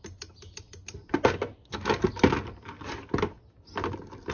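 Loose small metal and plastic drill parts clicking and clattering against each other and a clear plastic bin as they are handled and pushed aside, a quick irregular run of sharp taps.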